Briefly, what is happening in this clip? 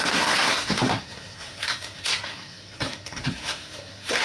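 Plastic packaging rustling and crinkling as a laptop is unpacked from its box.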